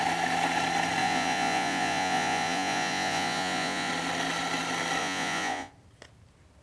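Ceado flat-burr espresso grinder motor running steadily as it grinds coffee beans into a paper cup, then cutting off abruptly about five and a half seconds in.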